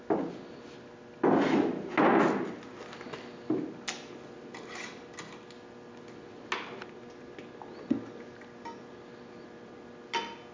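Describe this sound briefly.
Scattered knocks, clunks and clinks of a metal solvent can and glass mason jars being handled on a wooden table.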